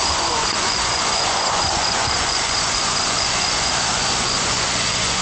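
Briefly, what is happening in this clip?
Field insects chirping steadily in the grass, a thin high rapid pulsing, over a faint even hiss of open-air wind.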